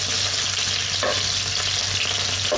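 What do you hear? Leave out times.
Hot oil sizzling steadily in a frying pan as thin slices of pork liver fry. A few sharp clicks and taps come through as tongs lift the slices out.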